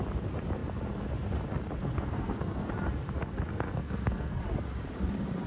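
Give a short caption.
Boat engine running steadily, with wind rushing over the microphone.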